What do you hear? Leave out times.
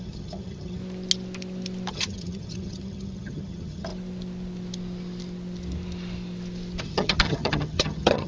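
A boat motor hums steadily with a low, even tone, over small sharp metal clicks of pliers working a hook out of a bass's mouth.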